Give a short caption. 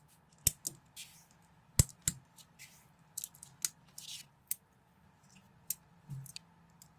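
LEGO-compatible plastic bricks clicking and snapping together as they are pressed on and handled by hand: sharp, irregular clicks with a few short rustles between.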